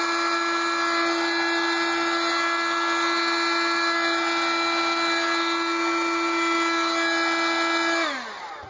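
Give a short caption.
Handheld heat gun running with a steady pitched motor-and-fan hum while shrinking heat-shrink tubing onto a strap.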